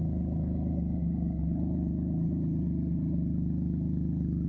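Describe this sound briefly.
Can-Am Ryker Rally's Rotax 900 ACE three-cylinder engine idling steadily through an aftermarket exhaust.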